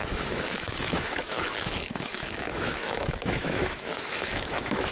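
Hunting skis crunching and swishing over snow in steady strides, with clothing rustling and a few sharp clicks scattered through.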